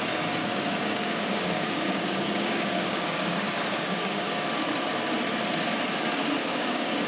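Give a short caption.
Milltronics VK3 CNC vertical mill running a program, spindle turning at about 2400 RPM in high gear while the head and saddle move.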